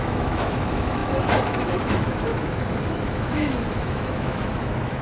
Am Lustgarten, Berlin, Allemagne - Berliner Dom
On the roof of the Berliner Dom, Zoom H6, MS microphone